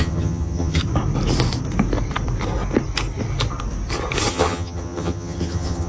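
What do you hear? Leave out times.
Close-up eating sounds of a man chewing braised pork rib meat: irregular wet clicks and lip smacks.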